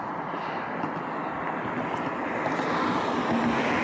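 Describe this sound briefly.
Street traffic.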